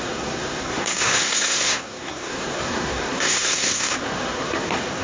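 Stick welder arc crackling and hissing in two short bursts of about a second each, the first starting with a sharp click as the arc strikes. A couple of sharp ticks follow near the end.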